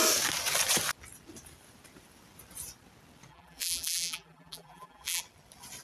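A brief rustling hiss that cuts off about a second in. Then, after a hush, three sharp wooden cracks spread over a second and a half, as dry sticks are handled and fed onto a small campfire.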